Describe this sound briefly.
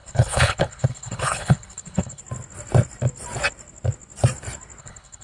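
Hands working banana into a bowl of dry rice-bran and flour bait mix.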